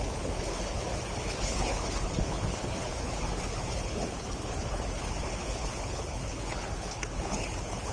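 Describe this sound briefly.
Small sea waves washing and breaking over a rocky shoreline, a steady rushing wash that eases slightly over time.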